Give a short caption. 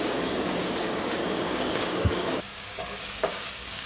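Chicken pieces sizzling as they fry in a non-stick pan while being stirred with a wooden spatula, with a few light taps of the spatula on the pan.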